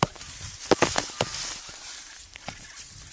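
A mountain bike jolting over an overgrown grassy track: sharp knocks and rattles, bunched about half a second in, over a rushing swish of tall grass brushing past.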